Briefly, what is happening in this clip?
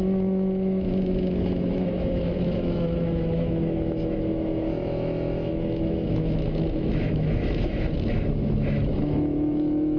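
Toyota AE86's engine running hard at high revs, heard loud from inside the cabin on track laps. Its pitch sags and climbs with the throttle through the corners.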